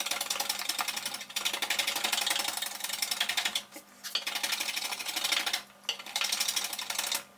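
A hand tool, such as a small plane or rasp, is worked along a thin wooden strip in repeated scraping strokes. Each stroke lasts one to two seconds, with short pauses between them.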